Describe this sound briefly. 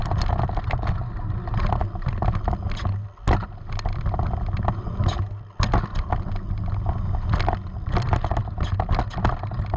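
Mountain bike ridden along a dirt trail, heard from a camera on the rider: wind buffeting the microphone with a steady low rumble, and the bike clattering and rattling over the ground with many sharp knocks.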